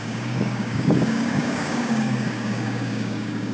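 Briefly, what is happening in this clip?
A motor vehicle's engine running with a steady low hum, heard over wind hiss in a snowstorm.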